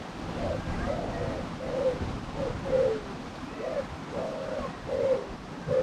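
A pigeon cooing: a run of soft, low coos, about two half a second in short repeated phrases.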